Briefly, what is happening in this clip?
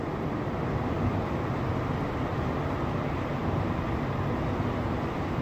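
Montréal Metro Azur rubber-tyred train running through a tunnel, heard from inside the car.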